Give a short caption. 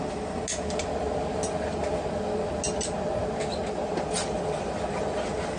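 Steady machine hum with a few sharp metallic clinks of blacksmith's tongs and a top tool set down on a steel die block.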